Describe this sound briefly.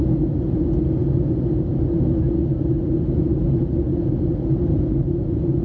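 Jet airliner cabin noise in flight: a steady, loud drone of engines and airflow, with a constant hum running through it.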